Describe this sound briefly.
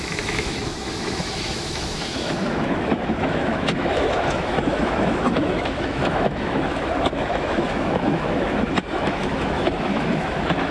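Narrow-gauge steam locomotive running along the line, heard close up from on the engine: a steady rumble and clatter of wheels on the rails with the engine's running noise.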